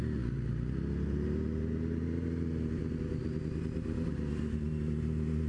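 MV Agusta Brutale motorcycle engine pulling away at low speed: the revs climb for about two seconds, then hold steady.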